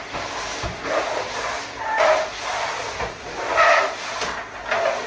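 Vacuum cleaner running steadily, with a few short voice sounds over it.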